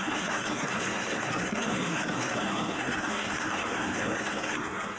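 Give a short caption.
Shallow rocky creek water flowing and trickling steadily.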